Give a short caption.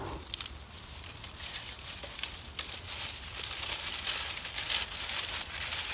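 Dry leaf and punk-wood tinder rustling and crackling in a small perforated metal stove as a smouldering ember is blown up into flame.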